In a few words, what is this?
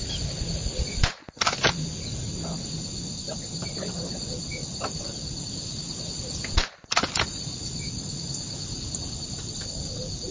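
rifle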